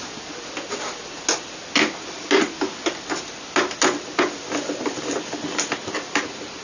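Irregular plastic clicks and taps from the keys and key frame of an opened Casio keyboard as they are handled and pressed into place, with one sharper knock about a third of the way in.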